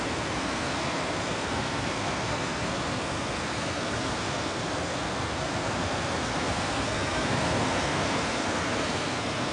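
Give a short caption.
Heavy sea surf breaking continuously on the shore, heard as a steady, unbroken rushing noise. The sea is running high under a low-pressure system.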